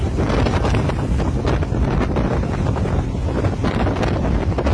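Heavy wind buffeting the microphone: a loud, steady rumble with irregular gusty rushes.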